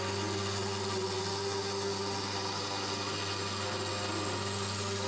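500 W ER11 spindle motor on a desktop CNC router, running steadily while a 3 mm bit mills a pattern into a wood board: a steady hum with cutting noise over it.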